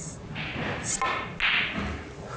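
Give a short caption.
Snooker balls clicking on a shot.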